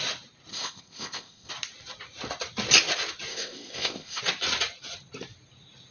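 Thin cardboard being bent and creased by hand: a run of crinkles, taps and rustles that dies away near the end. Dogs bark in the background.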